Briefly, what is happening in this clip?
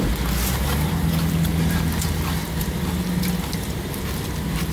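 Steady low rumble of a car idling, heard from inside the cabin, with scattered light clicks of a plastic fork against a foam takeout container.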